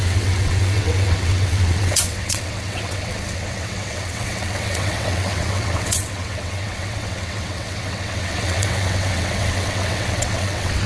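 Dry twigs snapping sharply by hand: two snaps close together about two seconds in, and a third about five and a half seconds in, over a low steady hum.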